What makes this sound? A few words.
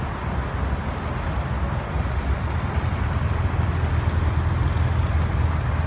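motorcycle engine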